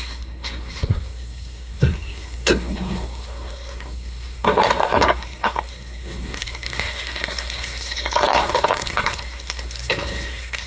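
A few last popcorn kernels popping now and then under the lid of a cast-iron skillet, then the glass lid clattering off and a metal spoon scraping and stirring caramel popcorn in the pan, in two louder spells about four and a half and eight and a half seconds in.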